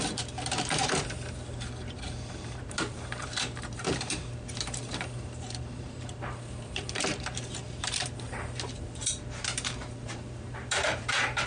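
Scattered clicks and light clatter of a circuit board and small metal parts being handled and set down inside an opened iMac's metal chassis, with a steady low hum underneath.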